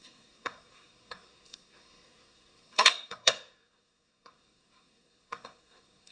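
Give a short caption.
Metal spoon clinking against a ceramic lasagna dish as sauce is spooned in: scattered light clicks.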